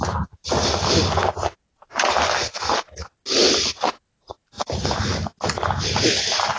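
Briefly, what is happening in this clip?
Footsteps crunching and scraping on loose gravel over pavement, in irregular bursts that cut in and out.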